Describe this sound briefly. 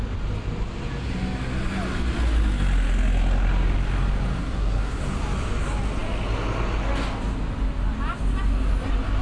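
Busy street and outdoor-market ambience.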